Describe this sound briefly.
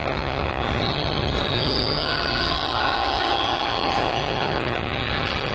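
Indoor hockey play echoing in a sports hall: sharp, irregular clicks of sticks hitting the ball, with voices calling across the hall.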